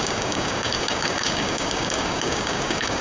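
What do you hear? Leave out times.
Dry grass and undergrowth burning, crackling with irregular sharp snaps and pops.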